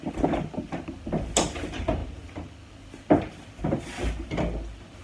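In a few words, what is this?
wardrobe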